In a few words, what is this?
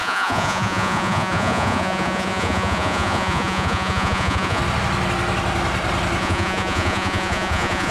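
motorcycle engine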